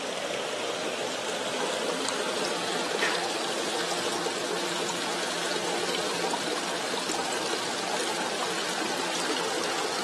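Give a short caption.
Small stream of water running over rocks among ferns.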